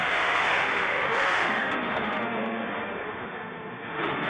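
Rover V8 engine in a Ferguson TE20 tractor, fuel-injected and rated at 160 bhp, running loud and being revved. It drops back after about two seconds and is revved up again about four seconds in.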